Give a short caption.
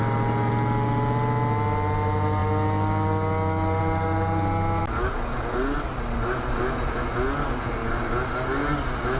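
Small Yamaha scooter engine running under way.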